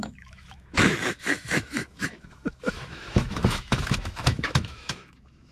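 A red snapper flopping on a fibreglass boat deck: a run of irregular wet slaps and thumps that starts about half a second in and stops about four seconds later.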